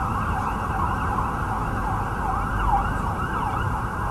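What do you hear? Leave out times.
Emergency vehicle siren passing through its modes.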